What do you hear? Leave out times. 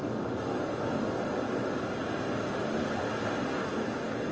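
Dance performance soundtrack.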